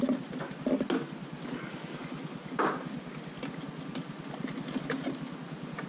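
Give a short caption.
Scattered clicks, taps and light knocks of plastic parts, hose fittings and connectors being handled inside an opened espresso machine while its water pump is refitted.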